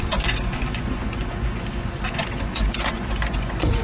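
Scattered light clicks and jingles of small objects being handled inside a car, over a low steady hum.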